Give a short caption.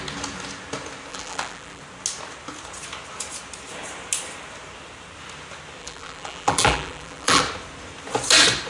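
Cardboard smartwatch box and its packaging handled and opened by hand on a desk: scattered clicks, taps and crinkling of cardboard and plastic.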